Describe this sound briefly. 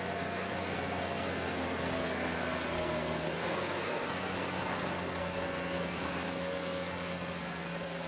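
New Holland tractor's diesel engine running hard under load, dragging a weighted pulling sled.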